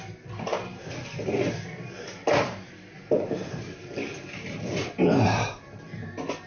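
Irregular scrapes and knocks of plastering tools at work, with one sharp clack about two and a half seconds in and a longer, louder scrape a little after halfway.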